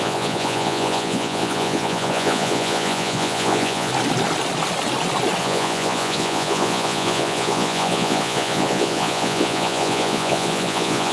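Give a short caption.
Shallow rocky stream running over stones, a steady rush of water.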